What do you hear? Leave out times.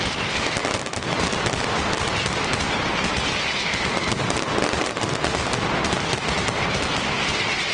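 Mascletà: a dense, unbroken barrage of ground firecrackers (masclets) going off in rapid succession, loud and continuous with no gaps.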